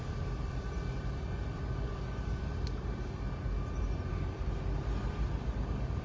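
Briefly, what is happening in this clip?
Steady rumble of a car driving slowly on asphalt, heard from inside its cabin.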